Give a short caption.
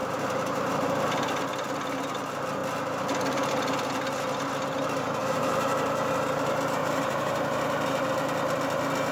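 Drovosek DS-80BD7 garden branch chipper's 7 hp petrol engine running steadily under load while branches are fed in and chopped by its blades.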